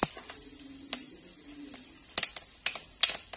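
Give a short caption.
Hot oil sizzling in a steel wok as fenugreek seeds and bay leaves fry, with many small crackles and pops.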